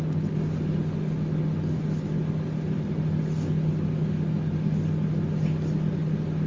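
Steady low machine hum with faint background noise, even and unchanging throughout.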